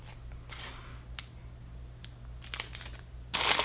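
A clear plastic parts bag and its cardboard box being handled, making faint crinkling and rustling with a few small clicks, louder near the end.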